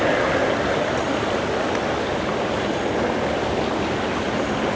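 Creek water flowing steadily, an even, unbroken rush.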